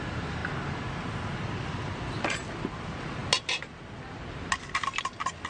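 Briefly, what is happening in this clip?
A metal ladle and a white ceramic bowl clinking and knocking against a metal wok, over a steady low rumble.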